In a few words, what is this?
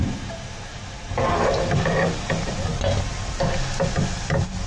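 deep frying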